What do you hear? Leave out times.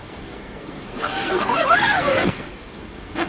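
Zipper on a fabric privacy tent being run in long rasping pulls, with fabric rustling.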